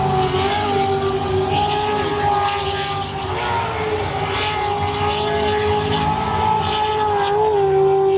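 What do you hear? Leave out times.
Jet sprint boat's engine running at high revs as the boat speeds through the channel course, holding a steady high pitch that wavers briefly a few times, over a hiss.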